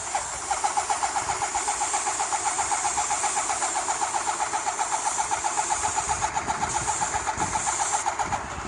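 Airless paint sprayer's pump chattering in a rapid, even pulse of about ten strokes a second while red paint is sprayed onto barn doors; it starts just under half a second in.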